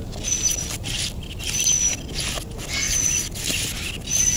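Goat grazing on dry stubble: small crunching and tearing sounds as it crops the grass, over a low steady rumble, with a short high chirp repeating about every second and a half.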